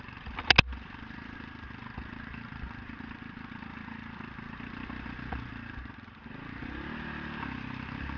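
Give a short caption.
Single-cylinder four-stroke dirt bike engine running under changing throttle, revs rising and falling as it is ridden along a rough trail.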